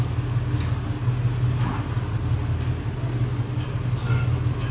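Steady low hum, with a few faint clicks and rustles as a DSLR camera is turned over in the hands.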